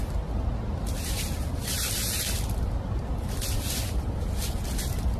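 Dry fallen leaves rustling and crunching in short bursts, about one a second, over a steady low rumble of wind.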